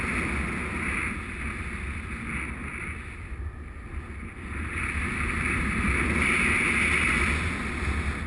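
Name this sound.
wind noise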